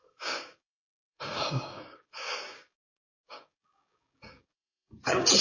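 A man's sneeze brought on by a tickle in the nose: a few short breathy sounds as it builds, then one loud sneeze about four and a half seconds in.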